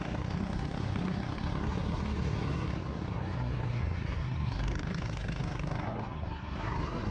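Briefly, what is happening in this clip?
Go-kart engine running under throttle, heard from the driver's helmet, its pitch rising and falling as the kart speeds up and slows for corners.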